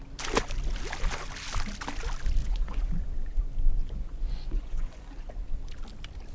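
A bass dropped back into the lake beside the boat, splashing for about a second and a half starting about half a second in, over a steady low rumble of water and wind around the hull.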